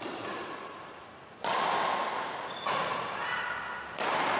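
Badminton rackets striking a shuttlecock in a rally, a sharp crack every second or so: a faint hit just after the start, then three loud ones, each ringing on in the hall's echo.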